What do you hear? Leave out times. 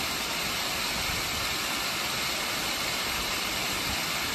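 Stream water pouring over a low concrete weir: a steady, loud rush of falling and churning white water.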